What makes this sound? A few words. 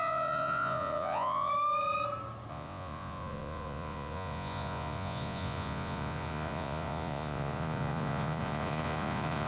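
fire engine siren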